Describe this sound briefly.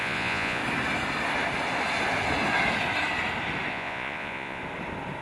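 Electric locomotive-hauled passenger train with double-deck coaches passing at speed.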